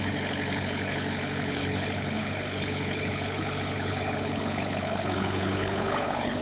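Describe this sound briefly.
Diesel engines of an excavator and farm tractors running steadily, with the engine note shifting in pitch now and then as the excavator works.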